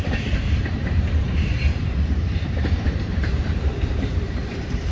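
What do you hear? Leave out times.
Mixed freight cars of a Norfolk Southern freight train rolling steadily past: covered hoppers, flatcars and boxcars. A continuous low rumble, with the wheels clicking over rail joints.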